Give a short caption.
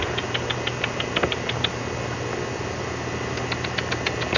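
A small animal chattering.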